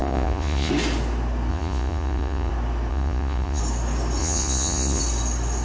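A steady low hum, with a couple of soft knocks about half a second in and a high jingling that starts about three and a half seconds in.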